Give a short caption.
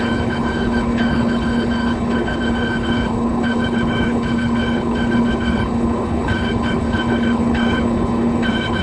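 Morse code sent by hand on a telegraph key, heard as a high beeping tone keyed in dots and dashes, in groups with short pauses between them, over a steady low hum of radio-room equipment.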